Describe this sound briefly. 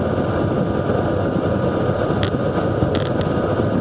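Wind rushing over the microphone of a bike-mounted action camera on a fast road-bike descent at about 40 mph, mixed with tyre noise on the asphalt. Scattered short clicks and taps come through now and then.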